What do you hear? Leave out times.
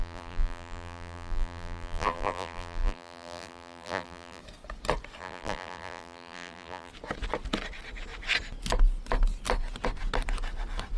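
A large knife chopping a whole fish into steaks on a wooden cutting board.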